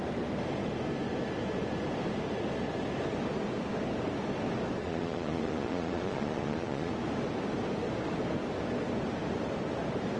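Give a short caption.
Steady engine and airflow noise inside an aircraft cabin in flight: an even rushing drone with a faint steady hum, unchanging throughout.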